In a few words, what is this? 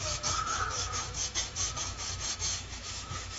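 pencil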